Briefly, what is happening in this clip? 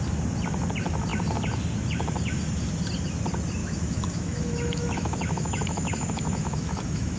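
Forest ambience: a steady high insect drone, with clusters of short rapid chirps from insects or birds, over steady low background noise.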